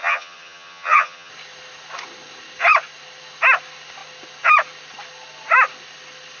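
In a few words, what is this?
dog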